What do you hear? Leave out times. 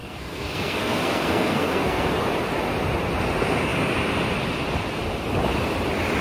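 Choppy lake waves washing and splashing, with wind buffeting the microphone.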